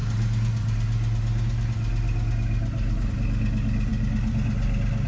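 1989 Mustang's 5.0 L (302) small-block Ford V8 idling steadily, breathing through long-tube headers and a true dual exhaust with Flowmaster mufflers, on a Trick Flow Track Max cam.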